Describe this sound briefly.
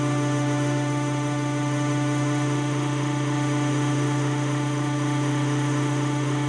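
Thunder Tiger Raptor E550 electric RC helicopter's motor and rotors, heard from a camera on its canopy, running with a loud, steady whine of several constant tones.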